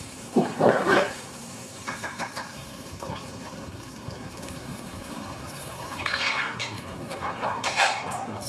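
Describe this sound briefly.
Metal spoon and tongs clinking and scraping against a nonstick frying pan as a fish fillet is basted in its pan juices, with a low sizzle between the irregular knocks.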